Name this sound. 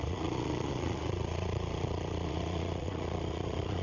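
lawn tractor engine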